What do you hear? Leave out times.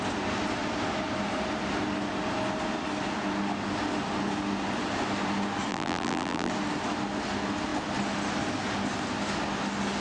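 2TE116 twin-section diesel locomotive passing at the head of a freight train, its diesel engines giving a steady drone with a few held hum tones over the noise of the wheels on the rails.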